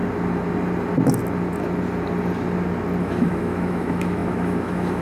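Steady low hum and hiss of indoor room tone, with a short knock about a second in.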